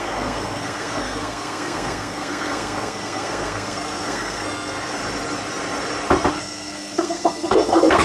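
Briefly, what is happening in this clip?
Hot water being poured from a stovetop kettle into a mug, a steady splashing hiss.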